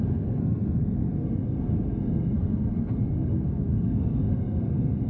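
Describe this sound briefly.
Cabin noise of a Boeing 767-300 in flight: a loud, steady low rumble of the engines and airflow, with several thin, steady whining tones from the engines above it.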